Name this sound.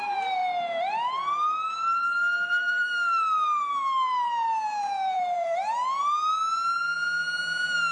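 fire engine siren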